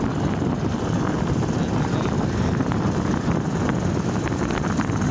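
Steady rush of wind buffeting a phone microphone carried on a moving motorcycle, mixed with the motorcycles running along the road.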